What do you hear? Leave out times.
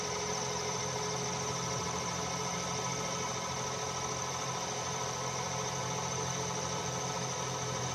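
Metal lathe running steadily while a cutting tool takes a cut across the inner face of a 1/8-scale brake drum.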